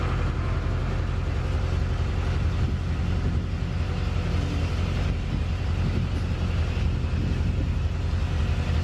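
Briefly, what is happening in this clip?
A fishing boat's engine running steadily at a constant speed, with a deep, even hum.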